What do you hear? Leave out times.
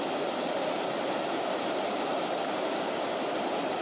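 Elbe floodwater rushing and spilling over an embankment ledge into the Elbe-Havel Canal: a steady, unbroken rush of turbulent water.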